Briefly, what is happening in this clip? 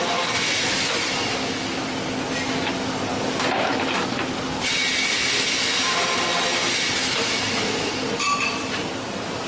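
Six-head boring machine working wooden panels in repeated cycles.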